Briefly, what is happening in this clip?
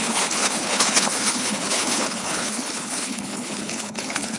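Thin black plastic bag crinkling and rustling in irregular bursts as a hand rummages through it, the bag holding a catch of small fish.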